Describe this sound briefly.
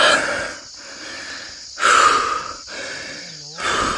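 A person breathing hard, out of breath from climbing a steep hillside.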